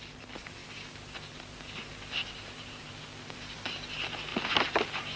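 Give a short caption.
A sheet of paper being handled on the bed of an etching press, with rustles and light taps.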